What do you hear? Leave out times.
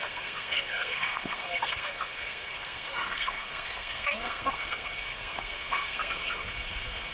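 A flock of young chickens clucking and giving short calls on and off while they peck at food. A few sharp clicks come through.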